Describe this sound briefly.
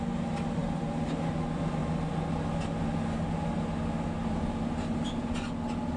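Hino RK bus engine running under way, heard from inside the cabin, with a whine rising slowly in pitch and scattered clicks and rattles over a steady road noise.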